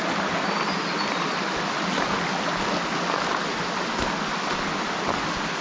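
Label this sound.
creek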